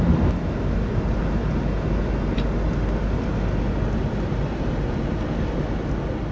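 Steady road noise of a car driving at speed, fading out near the end.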